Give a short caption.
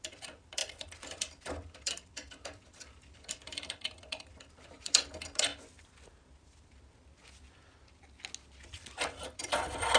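Irregular metal clinks, knocks and scrapes as steel parts of a Riga 12 moped, its rear shock absorber and front fork pieces, are unbolted and handled by hand.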